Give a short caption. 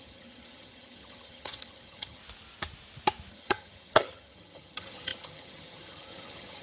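Machete striking green bamboo as it is chopped and split into strips.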